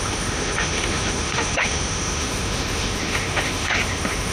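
A few faint clicks and a sharper knock under two seconds in, from the Arca-Swiss quick-release clamp being loosened and the rifle's dovetail plate worked free of it. Under them runs a steady high drone of insects.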